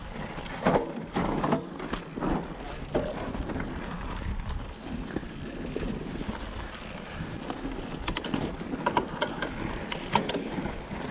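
Mountain bike rolling down a rocky dirt singletrack: the tyres run over loose gravel and the bike rattles and knocks over rocks. A quick run of sharp clicks and knocks comes about seven and a half to ten and a half seconds in.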